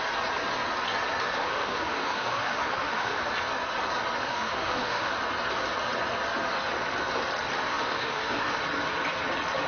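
Running water: a steady, even rush with no breaks.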